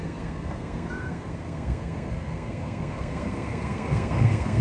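Hong Kong Light Rail Phase 1 light rail vehicle approaching and passing close by: a steady low rumble of steel wheels on the rails, with heavier low thumps in the last second as the cars go past.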